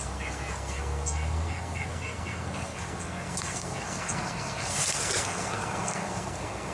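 Birds giving a quick run of short nasal honks, in pairs, several a second, which stop about three seconds in. Faint high chips continue, with a sharp tick and a brief rustle just after the middle.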